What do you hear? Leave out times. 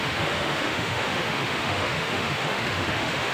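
Water pouring over a small weir in a shallow river: a steady, unbroken rush.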